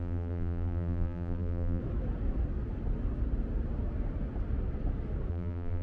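Busy city street ambience: a steady low rumble of traffic with an indistinct murmur of passers-by.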